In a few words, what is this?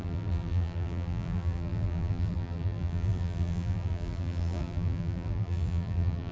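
freight train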